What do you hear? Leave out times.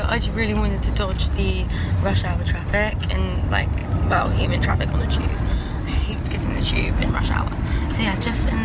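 A woman talking inside a moving car's cabin, over the car's steady low road rumble.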